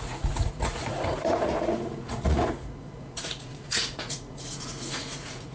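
Cardboard box rustling and scraping as an expansion tank is pulled out of it, with a few sharp knocks and clicks as the tank is handled; the sharpest comes about three and a half seconds in.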